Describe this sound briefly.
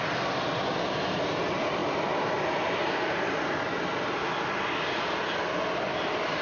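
AV-8B Harrier II's Rolls-Royce Pegasus turbofan running with a loud, steady jet noise that holds level without rising or falling.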